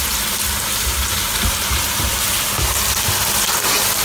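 Chopped onions and green chillies sizzling steadily in hot oil in a nonstick wok. A spatula stirring them makes a few light knocks against the pan.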